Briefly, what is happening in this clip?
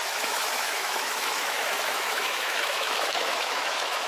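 Shallow mountain creek running steadily over granite rocks and stones.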